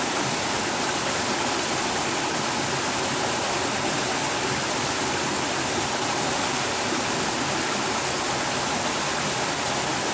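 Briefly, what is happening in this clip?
Small mountain stream babbling over a low rocky cascade into a pool: a steady rush of water.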